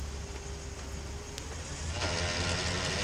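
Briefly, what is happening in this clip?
Pickup truck's transfer case grinding, heard inside the cab over the steady engine and road rumble.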